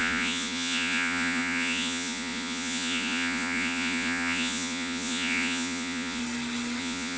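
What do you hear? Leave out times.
Handheld Dremel rotary tool running at a steady high speed, its sanding band grinding down a small cotter pin: a constant motor whine with a hiss of abrasion.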